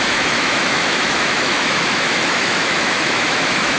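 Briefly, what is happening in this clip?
Water rushing over a weir and down rocky stream cascades: a steady, full white-noise rush.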